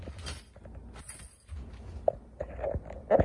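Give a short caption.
Kitten scrambling through a collapsible nylon cat tunnel: the fabric rustles and crinkles and the tunnel scrapes and knocks.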